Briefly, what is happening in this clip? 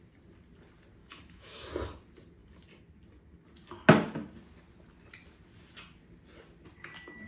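Table eating sounds: quiet chewing and light clicks of metal chopsticks on dishes.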